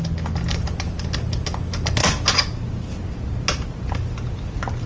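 A screwdriver tightening the ground screw on a wall receptacle, giving scattered light clicks and ticks of metal on metal. The loudest click comes a little under halfway through.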